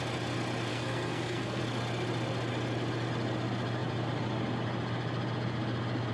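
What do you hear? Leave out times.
Wood lathe running with a steady motor hum while a turning gouge cuts into the spinning wooden bowl, throwing off long shavings.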